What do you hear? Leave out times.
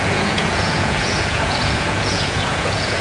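Outdoor ambience picked up on a phone microphone.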